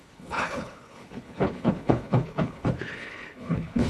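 A pillow being stuffed into a cotton pillowcase, with the fabric rustling and a run of quick rhythmic pulses from about one and a half seconds in.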